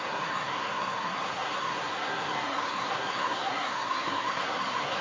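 Gas torch flame burning with a steady, even hiss.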